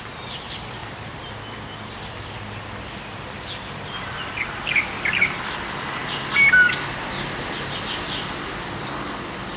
桃米巷, 南投縣埔里鎮桃米里 - Birds call
Birds singing
Zoom H2n MS+XY
Puli Township, 桃米巷31-1號, 17 September 2015